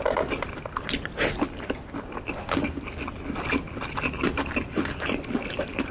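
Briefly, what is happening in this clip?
Crispy fried chicken being bitten and chewed: irregular crunches of the breaded skin and chewing.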